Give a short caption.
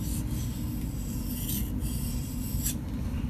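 Survival knife blade being stroked back and forth across a wet whetstone.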